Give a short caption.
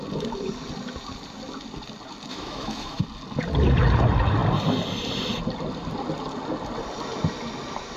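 A scuba diver breathing through a regulator underwater.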